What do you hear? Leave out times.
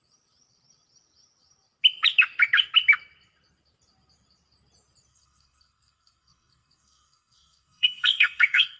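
Stripe-throated bulbul singing.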